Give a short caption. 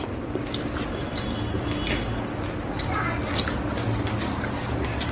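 Wet, sticky clicks of rice and chicken curry being squeezed and mixed by hand, together with chewing, scattered irregularly over a steady low hum.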